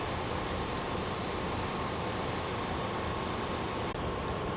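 Steady rumble and hiss of vehicle noise at an even level, with a faint steady whine above it.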